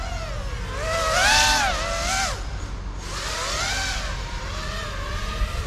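FPV quadcopter's motors and propellers whining, the pitch sliding up and down as the throttle changes, loudest about one and a half seconds in, over a low rumble.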